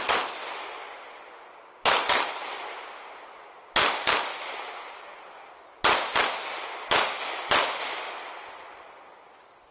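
Handgun shots fired in quick strings of two or three, a string about every two seconds, each trailing off in a long echo.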